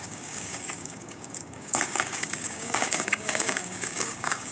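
Plastic bubble wrap being handled and cut open around a box: crinkling and crackling, with sharp snaps about two and three seconds in.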